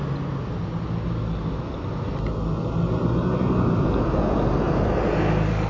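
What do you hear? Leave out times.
Alexander Dennis Enviro 500 Hybrid double-decker bus pulling away and passing close.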